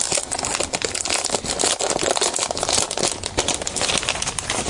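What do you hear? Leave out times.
A clear plastic cutting mat and sheets of glitter heat transfer vinyl being handled and laid down on a plastic-covered table: irregular crinkling and crackling of stiff plastic with scattered clicks.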